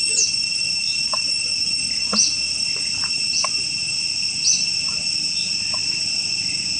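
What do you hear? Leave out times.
Forest insect chorus: a steady, high, ringing drone at a couple of pitches.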